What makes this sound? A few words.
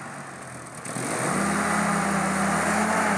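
jeep engine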